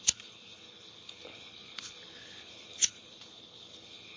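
Steady chirring of crickets, with two sharp clicks: one just after the start and another about three seconds in.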